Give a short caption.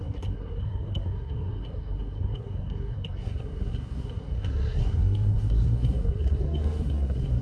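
Car engine and road rumble heard from inside the cabin as the car pulls away and accelerates.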